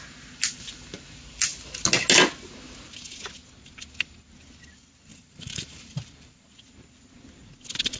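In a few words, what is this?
scissors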